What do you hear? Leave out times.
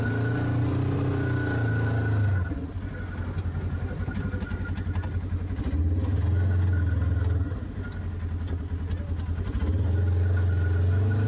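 Polaris RZR side-by-side's engine, heard from the open cab while driving, revving up and easing off several times as the throttle is worked. A steady high whine rides over it.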